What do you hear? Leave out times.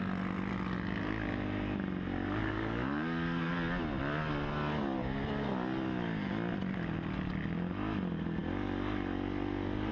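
Kawasaki KX250F's single-cylinder four-stroke engine revving hard while riding a motocross track, heard on the bike. Its pitch climbs and drops again and again as the rider accelerates, shifts and backs off the throttle.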